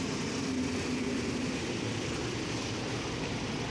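Road traffic: a large cargo truck's engine rumbling steadily as it drives past close by, with a jeepney passing after it.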